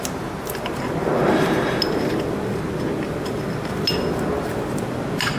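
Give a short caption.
Irregular light metallic clinks, taps and scrapes as a thin multi-layer steel head gasket and aluminium fixture plates are handled and set down on a steel mill table.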